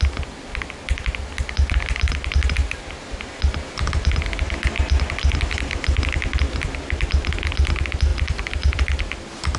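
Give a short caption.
Typing on a GMK67 mechanical keyboard with lubed Gateron KS3 Yellow linear switches and a one-layer tempest mod: fast bursts of keystrokes with short pauses between them, and a brief lull a little past the two-thirds mark.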